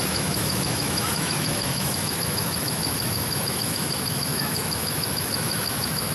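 Insects chirping in a steady, even rhythm of about six high-pitched pulses a second, over a continuous higher insect hiss.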